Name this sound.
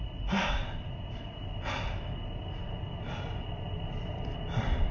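breathing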